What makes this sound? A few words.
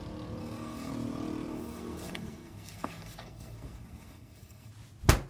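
impact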